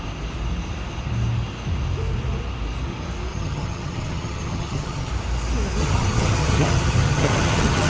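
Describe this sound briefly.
Street traffic on a wet road.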